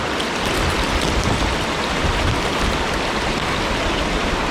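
Small creek water running steadily over and through a stick dam, with a few faint ticks.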